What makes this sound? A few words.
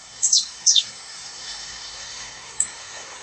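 saffron finch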